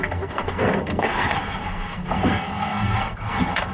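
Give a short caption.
Irregular scraping and rustling handling noise with a few sharp clicks as a large, fully rigged wooden model ship is turned round on its stand.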